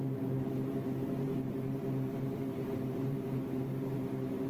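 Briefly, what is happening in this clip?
Single-engine propeller aircraft's engine and propeller at full takeoff power, heard from inside the cockpit.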